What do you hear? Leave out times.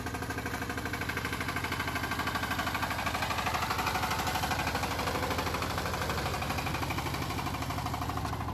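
Kirloskar Mega T15 power tiller's single-cylinder diesel engine running steadily under load while ploughing soil, with a fast, even beat.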